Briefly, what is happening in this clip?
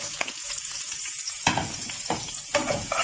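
Diced onions sizzling in hot oil in a frying pan as they are sautéed to soften, stirred with a wooden spatula that knocks and scrapes against the pan in many short irregular clicks.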